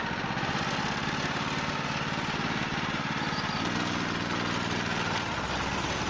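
Go-kart's small single-cylinder engine running just after a pull start, a steady mower-like note. About halfway through the note changes, and again a little later, as the kart is driven off.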